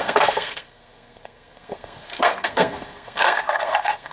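Handling noises on a workbench: after a quiet second or so, two sharp clicks come about two and a half seconds in, followed by lighter clicking and rustling.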